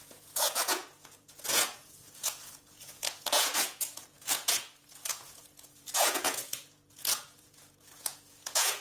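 Wide packing tape being pulled off its roll and wound tightly around a plastic-bag food bundle: repeated rasping rips, about one a second.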